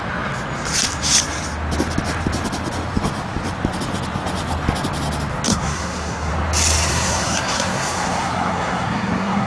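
A paper banknote and wallet being handled, rustling in short bursts, and a pen writing on the note, with light clicks and one sharp click about five seconds in. A steady low hum lies underneath.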